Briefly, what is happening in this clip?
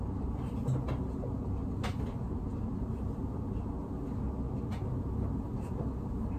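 Steady low background rumble with no clear pitch, with a few faint clicks or taps scattered through it.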